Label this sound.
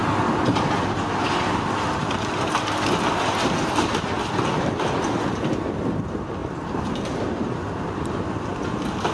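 demolition machine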